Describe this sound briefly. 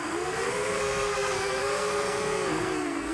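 QAV210 racing quadcopter's four brushless motors and propellers whining loud and close, as heard through the onboard camera, the pitch wandering up and down with the throttle and dipping briefly several times.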